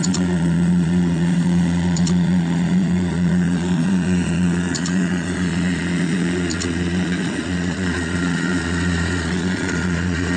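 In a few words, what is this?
combine harvester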